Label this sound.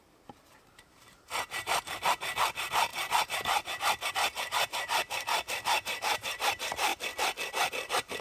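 saw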